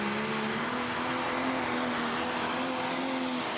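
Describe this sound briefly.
Pro Stock diesel pulling tractor running flat out under load.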